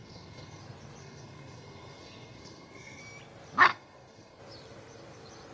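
A puppy gives one short, sharp yelp about three and a half seconds in, over faint bird chirps.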